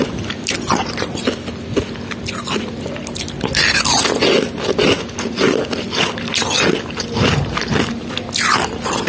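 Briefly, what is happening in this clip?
Freezer frost being bitten and chewed close to the microphone.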